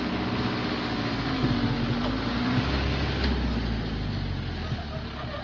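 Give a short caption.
Heavy six-wheel-drive logging truck's engine labouring under load, its revs rising and falling unevenly as it struggles through mud.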